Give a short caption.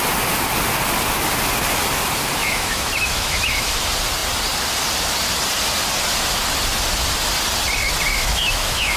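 Mountain stream rushing over rocks in small cascades.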